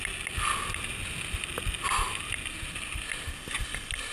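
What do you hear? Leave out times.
Mountain bike rolling over a gravel road.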